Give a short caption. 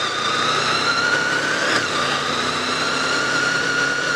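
Honda VFR800's V4 engine running under way at a steady speed, with wind and road noise.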